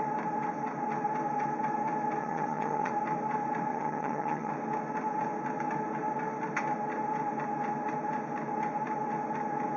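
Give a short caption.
Motorized treadmill running steadily, its motor giving a constant whine over the hum of the moving belt.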